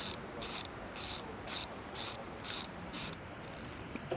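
A cycling shoe being tightened by hand: about ten short, sharp rasping bursts, roughly two a second, that stop about a second before the end.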